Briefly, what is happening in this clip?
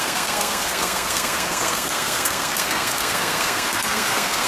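Steady rain, an even hiss with scattered light drop ticks.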